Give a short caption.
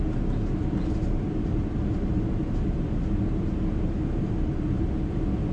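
Steady cabin drone of a Boeing 777-300ER climbing after takeoff: its GE90-115B engines at climb power and the rush of air past the fuselage, heard from a window seat, with a low hum and a few faint steady tones.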